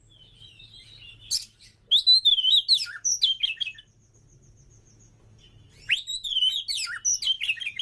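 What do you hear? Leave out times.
Oriental magpie-robin singing.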